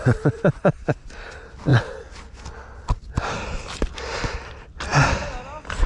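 A man laughing in a quick run of short bursts, then breathing hard between further laughs: out of breath after crashing his mountain bike.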